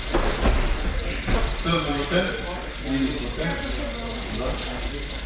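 Sparring on judo tatami: bare feet shuffling, judogi cloth rustling and scattered soft thumps of bodies on the mats, with low rumbling. Indistinct talk comes in briefly near the middle.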